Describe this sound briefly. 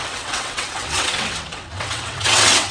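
Crumpled packing paper and plastic bubble wrap rustling and crinkling as a package is lifted out of a cardboard box.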